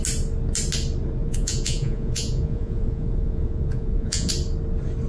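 Two paintbrushes tapped together in a series of sharp, irregular clicks: a loaded brush knocked against another brush's handle to spatter white paint as stars. Most of the taps fall in the first two and a half seconds, with two more about four and a half seconds in.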